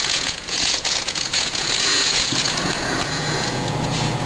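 Shiny foil wrapper of a 2010 Topps Series 1 baseball card pack crinkling and tearing as it is peeled open by hand. The rustle thins out after about three seconds as the cards are slid out.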